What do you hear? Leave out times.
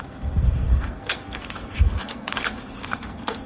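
Hands handling plastic phone cases and their packaging: scattered clicks, taps and crinkling, with a few dull bumps.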